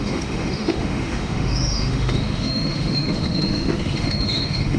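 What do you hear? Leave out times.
A hand beating thick gram-flour batter in an aluminium pot with soft wet slaps, over a steady street-traffic rumble.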